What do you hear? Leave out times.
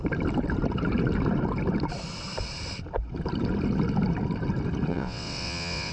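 Scuba diver breathing through a regulator underwater: a short high hiss on each inhalation.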